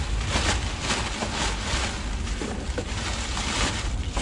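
Plastic packaging rustling and crinkling as it is handled, with irregular crackles throughout, over a steady low rumble of wind on the microphone.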